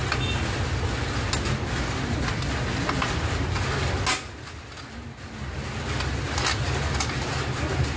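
Scattered light clicks and taps from hands handling parts at a scooter's rear disc brake, with one sharper click about four seconds in, over a low steady hum.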